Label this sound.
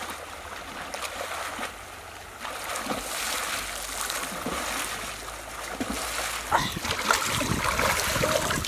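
water splashing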